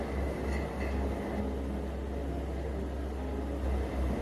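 Bobcat S76 skid-steer loader's diesel engine running under load while its hydraulically driven compost-turner attachment spins, churning and throwing compost. The noise is loud and steady.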